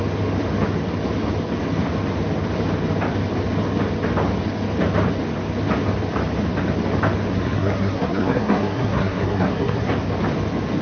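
Indesit IDC8T3 condenser tumble dryer running mid-cycle: a steady low hum from the motor and drum, with irregular light taps and clicks as the load tumbles in the drum.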